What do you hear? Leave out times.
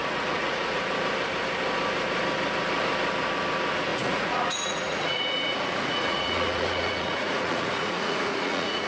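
Ricardo diesel engine of a 250 kW open-frame generator set running steadily.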